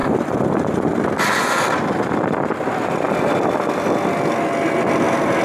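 Tractor engine running while the tractor is under way, heard from on board. About one and a half seconds in there is a short burst of hiss. Near the end a steady low hum comes in.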